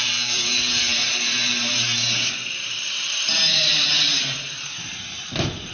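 Angle grinder with a cutoff wheel cutting into the end of a steel deck panel: a high cutting noise over the motor's whine, breaking off about two and a half seconds in, cutting again for about a second, then the motor winding down. A short knock near the end.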